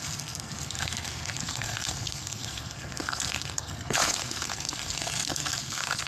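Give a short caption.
Sand-cement chunks crumbled by hand: gritty crunching and crackling as the lumps are squeezed apart, with loose sand falling into a plastic bucket.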